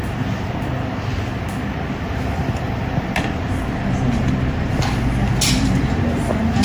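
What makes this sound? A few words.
room noise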